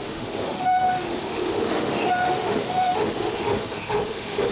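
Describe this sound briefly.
Steam locomotive Reno, a Baldwin 4-4-0, running, heard from inside its cab: a steady hiss of steam over a rhythmic exhaust chuff. A short high squeal comes and goes several times.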